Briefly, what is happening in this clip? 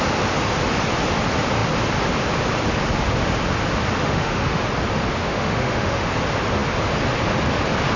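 Ocean surf washing in over a sandy beach and around rocks, a steady rush of breaking waves with gentle swells in level. Wind rumbles on the microphone underneath.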